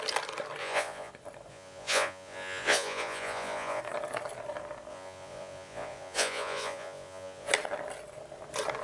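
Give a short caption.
Plastic balls rolling and rattling round the tracks of a three-tier ball-track cat toy as a cat bats at them: a continuous rolling whir broken by many sharp clicks as the balls knock against the plastic.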